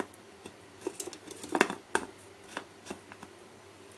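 Scattered light clicks and knocks of plastic as the clear plastic bowl and lid of a small food chopper are handled; the motor is not running. The sharpest knocks fall about two seconds in.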